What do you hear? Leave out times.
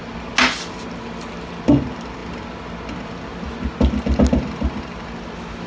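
A spoon knocking and scraping against a pot while portions of no-bake cookie mixture are scooped out and dropped onto parchment paper.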